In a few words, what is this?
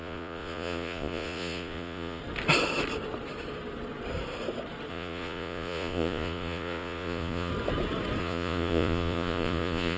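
dirt bike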